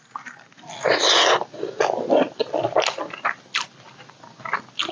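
A person eating: chewing and mouth sounds in short irregular spells, with a few sharp clicks.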